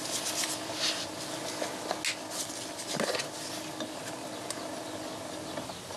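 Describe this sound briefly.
A few sharp clicks and a quick run of clicks.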